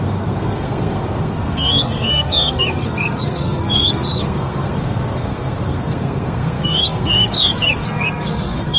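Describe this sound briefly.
Oriental magpie-robin singing.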